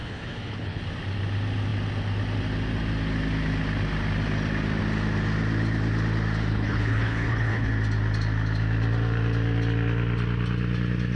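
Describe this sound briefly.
Heavy diesel engine of a loaded dump truck working hard as it climbs out of an earth pit, with a deep steady note.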